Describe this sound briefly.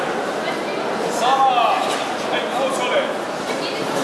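Voices of a crowd of karate trainees in a large hall: short calls and shouts over background chatter.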